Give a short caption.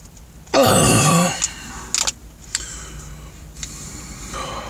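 A man straining with effort.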